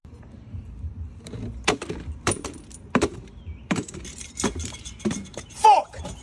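Sharp, light clicks at an even pace, about three every two seconds, over faint outdoor noise, with a short wavering tone about five and a half seconds in.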